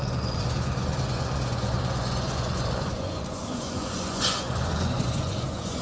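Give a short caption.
Scania 164L's 580 hp V8 diesel with an open exhaust, pulling away and accelerating through several gear changes: the deep engine note climbs and drops back at each shift.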